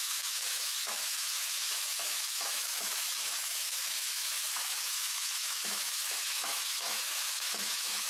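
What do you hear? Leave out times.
Pieces of raw chicken breast sizzling steadily in hot sunflower oil in a nonstick frying pan, the oil well heated so the meat starts searing at once. A plastic spatula stirring the pieces adds occasional scrapes and light knocks against the pan.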